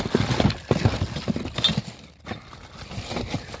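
Clear plastic zip-lock bags crinkling and rustling as they are handled and pushed aside, with a few small clicks and knocks of items shifting, the loudest about two seconds in.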